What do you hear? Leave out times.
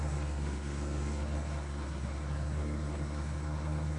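Mitsubishi Fuso intercooler truck's diesel engine running steadily as the heavily loaded truck drives slowly past on a gravel road and pulls away.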